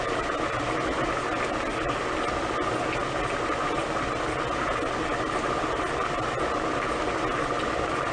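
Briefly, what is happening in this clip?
A pot of ham hocks in broth at a rolling boil, bubbling steadily under a partly open glass lid.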